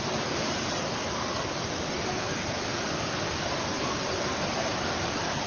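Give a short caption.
Water pouring steadily from overhead waterfall shower rails and curved spout pipes, splashing into a spa pool: a constant, even rush of falling water.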